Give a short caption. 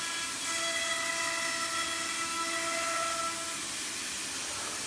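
A CNC router's 9 kW spindle running as it machines a panel: a steady high whine over a constant hiss.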